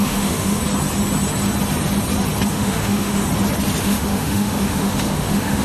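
Hot forging press line machinery running, a steady loud drone with a low hum and a few faint clicks.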